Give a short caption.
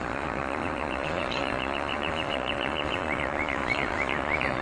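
City background noise: a steady rumble of traffic with a faint hum, and birds chirping over it.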